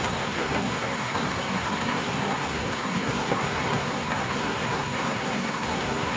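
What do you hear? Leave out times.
Water from a small ditch trickling and splashing steadily over rocks into a pool, an unbroken rushing hiss.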